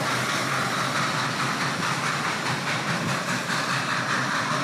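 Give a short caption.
Steam locomotive pulling away, its exhaust chuffing in a quick, even rhythm over a steady hiss of steam.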